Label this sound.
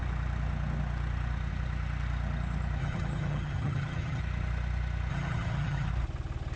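tractor engine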